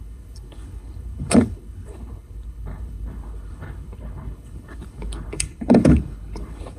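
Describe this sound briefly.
Handling of crimping pliers on a red insulated crimp connector and wire.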